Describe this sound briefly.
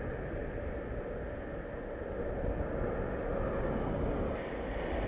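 Steady rushing noise of a bicycle in motion: tyres rolling on the path and the wind of riding, swelling and easing slightly.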